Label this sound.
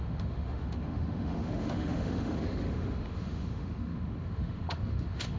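hex key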